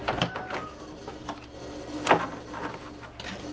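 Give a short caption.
Handling noise: scattered light clicks and knocks, with a faint steady hum underneath.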